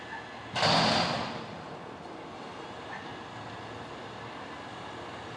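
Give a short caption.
Front-loader garbage truck emptying a raised dumpster into its hopper.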